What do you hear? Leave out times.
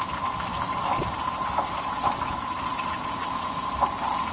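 Breakfast food frying in oil in a pan, a steady sizzle dotted with small crackles and pops.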